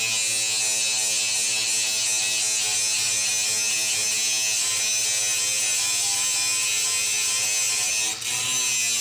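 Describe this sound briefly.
Angle grinder running steadily, its cutting disc held against the steel cage bars of a plastic chemical tote, with a high whine and a hiss that waver a little in pitch under load.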